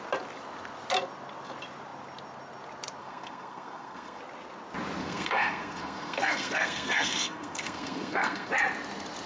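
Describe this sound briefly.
Scattered sharp clicks and ticks over a quiet background.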